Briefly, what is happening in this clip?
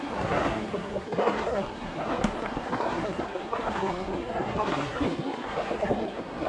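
Shallow river water rushing over a riffle.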